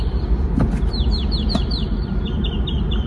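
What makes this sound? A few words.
chirping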